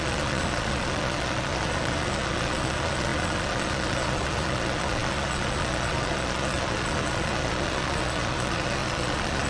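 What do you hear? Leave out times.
Farm tractor engine running steadily, driving a carriage sawmill through its PTO shaft.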